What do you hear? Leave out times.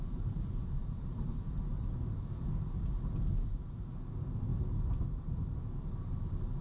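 Steady road and engine noise inside a naturally aspirated Honda Civic's cabin, cruising at highway speed on cruise control: an even low rumble of tyres and engine.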